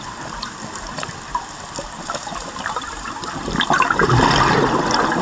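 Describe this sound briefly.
A scuba diver breathing through a regulator underwater. Several breaths come at an unhurried pace, each with a short high hiss of air and a longer bubbly rush of exhaled bubbles, heard faintly through the camera's housing.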